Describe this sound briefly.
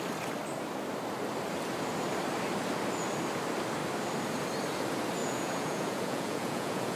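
Soft wind over a reed marsh with water lapping at the shore, heard as a steady, even hiss. A few faint high chirps come through now and then.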